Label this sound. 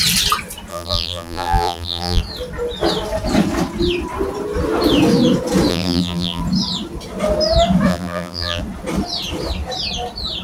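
birds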